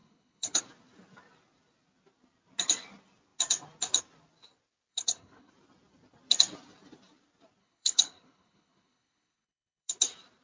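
Computer mouse buttons clicking, about ten short, sharp clicks at uneven intervals, some in quick pairs, as on-screen connections are made in software.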